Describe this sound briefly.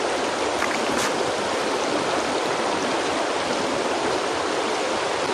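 Shallow river rushing over stones: a steady, even rush of water.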